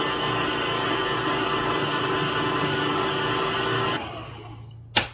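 Electric mixer running steadily as it beats chocolate buttercream frosting, then switched off about four seconds in and winding down, followed by a single sharp knock near the end.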